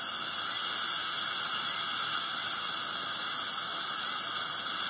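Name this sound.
dental drill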